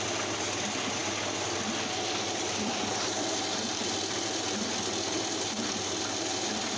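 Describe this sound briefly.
Ryobi offset printing press running steadily, its repeating mechanical clatter carrying on without a break, over a steady high hiss.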